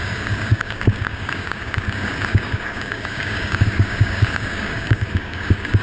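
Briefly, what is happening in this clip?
Völkl One skis running over groomed snow: a steady rushing hiss from the ski bases and edges, broken by irregular low thumps as the skis ride over bumps.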